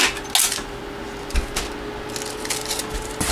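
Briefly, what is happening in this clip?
Hands handling a shrink-wrapped cardboard box and photo packaging.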